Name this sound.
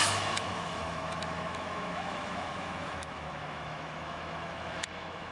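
fire engine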